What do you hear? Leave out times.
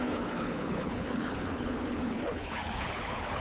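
Wind buffeting the microphone on an open boat offshore, over a steady low hum.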